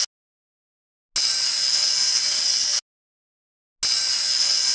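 Wind-up clockwork mechanism whirring in short bursts of about a second and a half each, a steady high hiss that starts and cuts off sharply, with dead silence between bursts.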